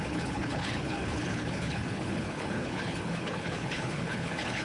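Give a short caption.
Diesel train running steadily: a constant engine drone mixed with rail noise and occasional clicks.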